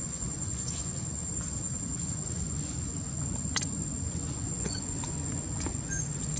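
Insects droning in one steady high-pitched tone over a steady low rumble, with a couple of short sharp clicks, one about three and a half seconds in and one near the end.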